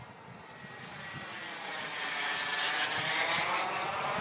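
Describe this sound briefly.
Wren Super Sport model jet turbine on a Boomerang Nano RC jet flying past overhead.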